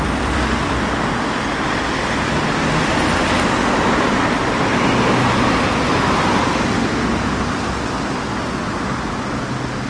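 Road traffic on a city street: a steady rumble of car engines and tyres that swells gently about halfway through as a car goes by, then slowly fades.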